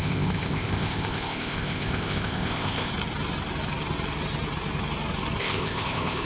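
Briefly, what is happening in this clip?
Steady low rumble of an idling engine.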